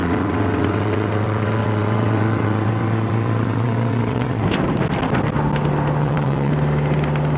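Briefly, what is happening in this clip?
Old dump truck's diesel engine heard from inside the cab, pulling steadily.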